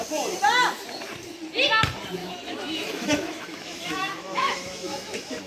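Women footballers shouting and calling to each other during play, several short high-pitched shouts rising and falling in pitch, with a thump about two seconds in.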